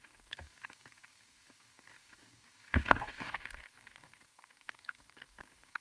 Santa Croce. Seashore. - Sta. Croce seashore high quality
Sorgenti di Aurisina Province of Trieste, Italy